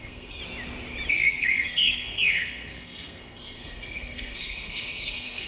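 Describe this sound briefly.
Small birds chirping and twittering in repeated bursts of quick, high notes, with a faint steady hum beneath.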